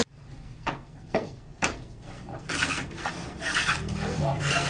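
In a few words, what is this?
hand plane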